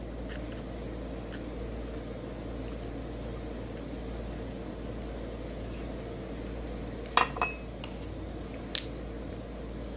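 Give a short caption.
Eating and drinking sounds over a steady low hum: soft squishing of food eaten by hand, and a few sharp clicks and knocks from a plastic soda bottle and a drinking glass being handled.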